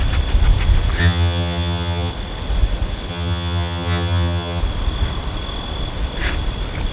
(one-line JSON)
{"title": "Camino de Torrejón de Velasco a Valdemoro, Torrejón de Velasco, Madrid, Spain - Night field recording", "date": "2018-08-02 02:30:00", "description": "Night promenade field recording\nUnpaved gravel road (plus eventual dog)\nZoomh1 + Soundman – OKM II Classic Studio Binaural", "latitude": "40.21", "longitude": "-3.72", "altitude": "614", "timezone": "GMT+1"}